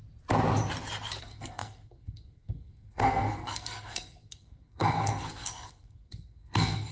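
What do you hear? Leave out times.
Large cleaver chopping food on a wooden cutting board: irregular sharp knocks.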